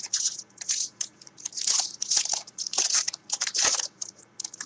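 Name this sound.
foil wrapper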